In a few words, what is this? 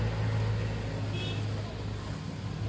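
road traffic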